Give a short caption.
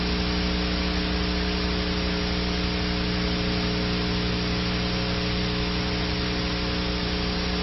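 Steady electrical hum, a stack of low tones over an even hiss: the background noise of the recording, with no other sound.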